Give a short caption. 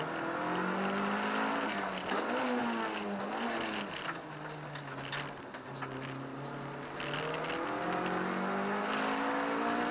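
Toyota Starlet EP82's four-cylinder engine, heard from inside the cabin, driven hard on a hillclimb. Its pitch climbs under acceleration and drops back again and again as the driver lifts and shifts for the corners.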